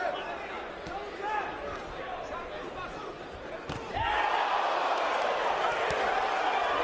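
Boxing arena crowd: scattered voices and shouts, then a sharp thud a little past three and a half seconds in, after which the crowd noise jumps to a loud, steady roar of cheering.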